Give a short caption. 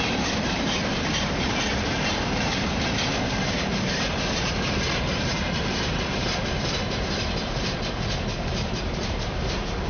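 Freight wagons (tank containers, boxcars and tank cars) rolling past close by, their wheels clicking over the rail joints in a steady clickety-clack.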